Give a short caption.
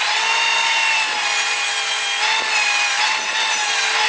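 Bandsaw blade cutting through a wooden block: a steady whine over a rasping hiss, its pitch wavering slightly as the wood is fed.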